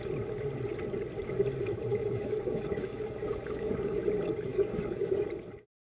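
Muffled underwater sound of a swimming pool, as heard by a camera below the surface: a steady dull watery rumble with a few faint knocks. It cuts off suddenly near the end.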